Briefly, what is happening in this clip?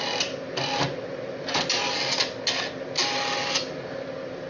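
StorageTek SL48 tape library robot moving its hand along the rails and handling an LTO-3 tape cartridge.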